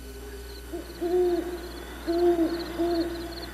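About four short hooting calls from an animal, each a steady mid-pitched note, coming roughly once a second, with a faint high chirping repeating behind them.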